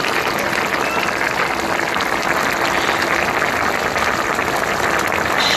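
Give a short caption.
Tomato sauce with chicken wings simmering in a wide pan: a steady fizz of many small bubbles popping.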